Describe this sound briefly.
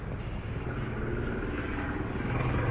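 Road traffic: a car passing close.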